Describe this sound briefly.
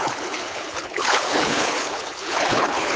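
Kayak paddle strokes in calm river water.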